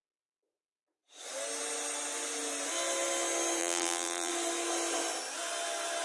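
Electric drill starting about a second in and running steadily as it bores into plywood, its motor pitch shifting a couple of times as the bit works through the wood.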